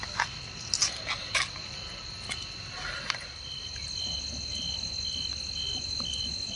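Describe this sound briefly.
Crickets chirping steadily.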